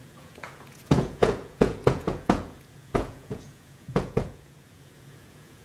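A quick, irregular run of about ten sharp knocks or thumps over some three seconds.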